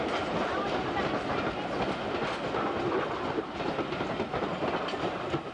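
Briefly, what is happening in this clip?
A steam-hauled rake of passenger coaches rolling past close by, the wheels clattering over the rail joints.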